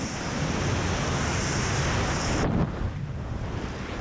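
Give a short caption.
Wind rushing hard over a skydiver's helmet-camera microphone in freefall.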